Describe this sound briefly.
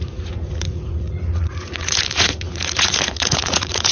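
Clear plastic packaging pouches of phone cases crinkling and rustling as they are handled and the cases are pulled out, in several bursts of crackle with pauses between.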